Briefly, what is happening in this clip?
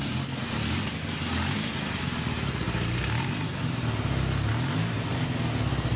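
1973 Yamaha TX750's parallel-twin engine running at a steady idle, its pitch rising and falling now and then as the throttle is eased open and let back.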